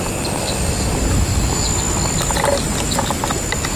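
A quick run of sharp knocks and clicks in the second half, over a steady high whine and a low rumble.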